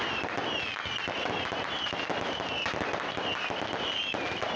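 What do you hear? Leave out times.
Fireworks going off close by: rapid pops, bangs and crackling, with a high warbling whistle above them for most of the time.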